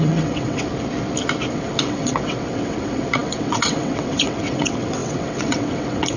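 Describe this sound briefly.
Close-up chewing, with scattered clicks of a metal spoon and chopsticks against a ceramic plate over a steady low hum.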